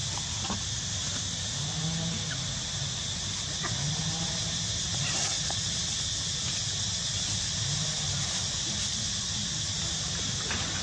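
Steady high-pitched insect drone, with a few short clicks and rustles over it, the loudest about five and a half seconds in and again near the end.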